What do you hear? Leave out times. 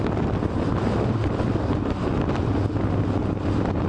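Harley-Davidson V-twin motorcycle engine running steadily on the move, with wind rushing over the microphone.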